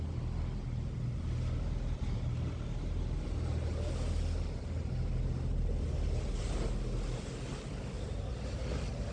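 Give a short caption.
A pilot boat's engine runs steadily under churning water and spray squeezed between its hull and a tanker's side. The water surges into loud splashes several times, and wind buffets the microphone.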